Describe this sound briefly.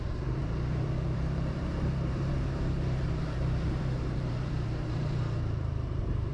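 Motorbike engine running under way, its pitch stepping up and down a few times as engine speed changes, over a steady rush of wind and road noise.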